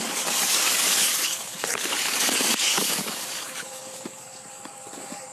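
Sugarcane leaves rustling and scraping against the microphone as the camera pushes through the crop. It is loudest from about one second to three seconds in, then drops to light brushing and a few small clicks.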